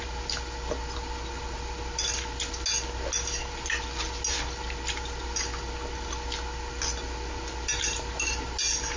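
Metal fork clicking and scraping against a ceramic plate while eating, in scattered sharp clicks, with the loudest about a third of the way in and near the end. A steady low hum runs underneath.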